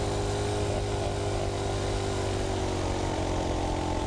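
Coleman mini bike's small single-cylinder engine running steadily under load on a hill climb, its pitch sagging slightly, with wind rushing over the microphone.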